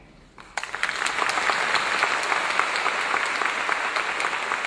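Large audience applauding: many hands clapping. It breaks out abruptly under a second in and holds at a steady level.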